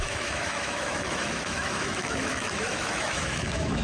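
Steady rushing noise of water on a flooded street, with no clear single event standing out.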